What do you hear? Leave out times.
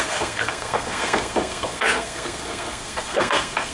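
Plastic radiator-support cover panel of a Lexus GX470 being pulled loose from its clips and lifted off: a series of plastic clicks, knocks and rattles.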